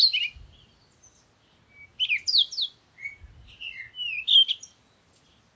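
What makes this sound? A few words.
bird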